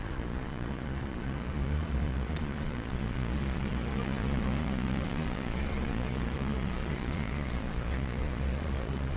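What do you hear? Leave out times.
Street ambience of steady traffic noise and indistinct voices of passersby.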